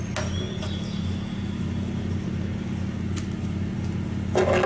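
Plastic parts of a PVC prize figure being pressed together by hand: a sharp click about half a second in, a fainter one past the middle, and louder handling and clatter near the end, over a steady low hum.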